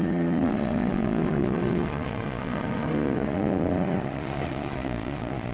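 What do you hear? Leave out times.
Jaguar F-Type's supercharged engine accelerating hard through the gears, heard from inside the cabin: the pitch climbs with the revs and drops back at each gear change, over and over.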